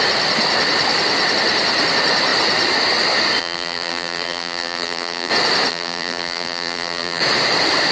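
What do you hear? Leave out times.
Steady ambient background: an even hiss with two high, unchanging tones running through it.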